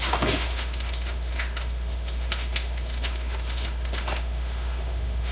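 Plastic food packaging being handled while raw pork belly slices are peeled off it: irregular light clicks and crinkles, over a steady low hum.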